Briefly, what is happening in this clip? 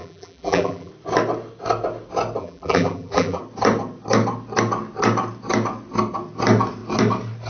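Tailor's scissors cutting cotton blouse fabric.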